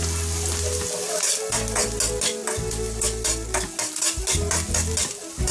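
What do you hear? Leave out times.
Chopped garlic sizzling in hot oil in a metal wok, with a slotted metal spatula scraping and clacking against the pan in quick runs of clicks as it is stirred.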